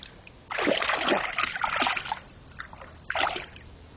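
A dog wading through shallow water, splashing for about a second and a half. A second, shorter splash comes about three seconds in.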